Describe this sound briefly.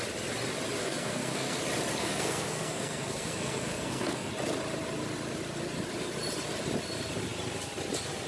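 Motorcycle engine running steadily at low road speed, heard from the rider's seat, with road noise and a few faint clicks.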